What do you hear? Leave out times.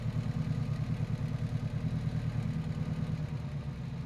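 Brantly B2B helicopter's four-cylinder Lycoming piston engine running steadily at low rpm during start-up, with an even, fast chugging beat.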